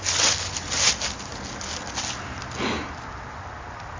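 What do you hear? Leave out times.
Footsteps and rustling in dry fallen leaves and loose soil.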